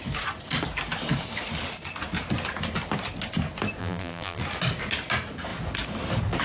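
A dog's nails clicking and tapping on a hardwood floor as it moves about sniffing among cardboard boxes, with a dull thump near the end.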